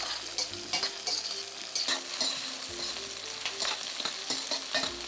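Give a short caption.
Onion, potato and sweet pumpkin pieces sizzling as they stir-fry in hot butter and oil in a stainless steel pan. A metal spoon stirs them, with frequent clicks and scrapes against the pan.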